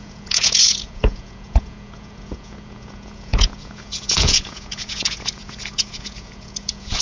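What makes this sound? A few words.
seasoning meat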